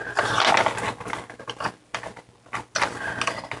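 Paper rustling as pages of a handmade paper journal are handled and turned, a cluster of soft rustles and light clicks about half a second in, then fainter scattered ones.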